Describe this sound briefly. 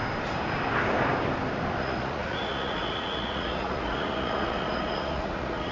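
Japan Airlines Airbus A350-900's twin Rolls-Royce Trent XWB turbofans at takeoff power as the jet rotates and climbs away.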